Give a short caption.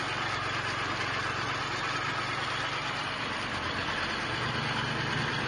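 Cashew-apple separating machine running steadily, driven by its 6 HP kerosene/petrol engine.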